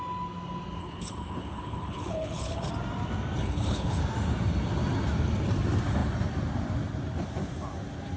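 MBTA Green Line Type 8 light-rail train pulling out past the platform: a low rumble of wheels on rail builds to its loudest about three and a half to five and a half seconds in and then eases, with a motor whine rising in pitch from about one and a half seconds in. A steady high tone stops about one and a half seconds in, and a few faint clicks come from the wheels.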